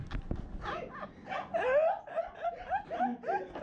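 Laughter: a run of short, repeated chuckles that starts about a second in. Two sharp clicks or knocks come just before it, in the first half-second.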